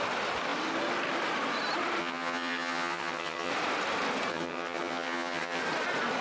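Small waves washing steadily onto a pebble beach.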